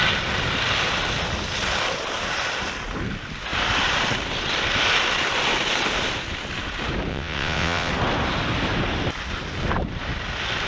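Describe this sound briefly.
Wind buffeting the microphone as a skier runs fast downhill, mixed with the hiss of skis on groomed snow. The noise is loud and steady.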